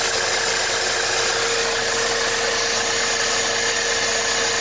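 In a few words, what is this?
car engine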